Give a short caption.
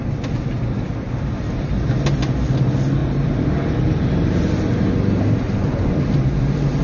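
Car driving on a sealed road, its engine and tyres making a steady low rumble as heard from a dashcam inside the car.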